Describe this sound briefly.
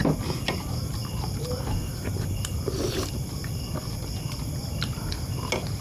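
Night insects chirring steadily in a high, pulsing drone, with scattered light clicks and taps from people eating by hand at a table set with plates and a curry pot.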